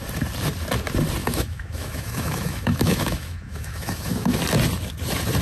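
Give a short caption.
Bubble wrap being pulled off and crumpled by hand: a continuous crinkling with scattered sharp crackles.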